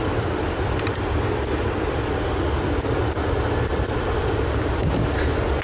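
Small, sharp clicks and taps, about ten scattered at uneven spacing, from a hand working a lever-arm limit switch, over a steady background hum.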